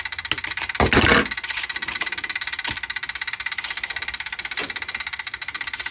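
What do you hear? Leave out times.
A brush dabbing paint through a paper stencil onto the page.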